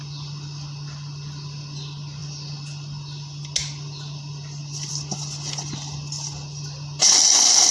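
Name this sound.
hand blender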